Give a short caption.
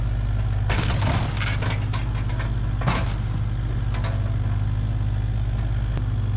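Kubota KX057-5 mini excavator's diesel engine running steadily. Over it come repeated sharp cracks, knocks and crashes, in several clusters, as the bucket breaks up and shoves wooden boards and sheeting.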